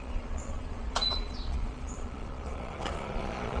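Amazon Basics induction cooktop's touch panel beeping faintly as its buttons are pressed: a short beep at the very start and a click with a short, higher beep about a second in. A faint steady hum runs underneath.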